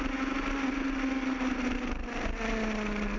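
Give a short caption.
Sport motorcycle engine heard onboard at track speed, its pitch rising and falling smoothly again and again as the throttle is opened and closed through the corners, over a steady rush of wind.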